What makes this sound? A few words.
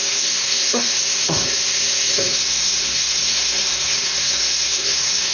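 faucet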